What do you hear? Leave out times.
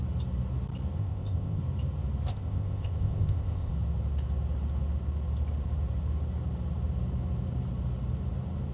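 Diesel engine and road noise of an MCI D4505 intercity coach, heard from inside the cabin while cruising on the highway.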